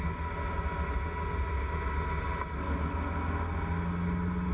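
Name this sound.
race car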